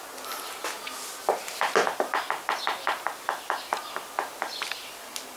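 A quick run of about twenty sharp clicks, about six a second, starting about one and a half seconds in and growing weaker toward the end.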